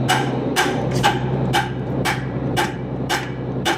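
Hammer blows on a semi trailer's frozen brakes, metal striking metal about twice a second with a short ring after each hit, to knock the brakes loose.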